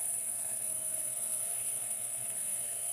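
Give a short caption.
Small lathe's electric motor spinning up and running steadily while a die in a tailstock die holder is run onto an EN16T steel stud to cut a 3/8 UNF thread.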